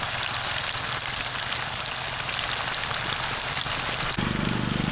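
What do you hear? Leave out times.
Tofu cubes deep-frying in hot oil in a pan.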